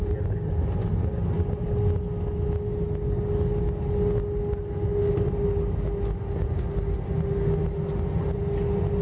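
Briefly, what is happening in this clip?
Cabin noise of an Airbus A319 rolling out on the runway after touchdown: a steady low rumble from the wheels and airframe, with the engines running and a steady whine held throughout.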